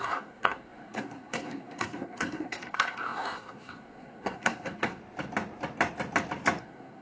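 Clicks and rattles from a coin-op style nut dispenser as its knob is turned and nuts drop into a paper cup. The clicks are irregular at first, then come in a quicker run of about five a second over the last few seconds.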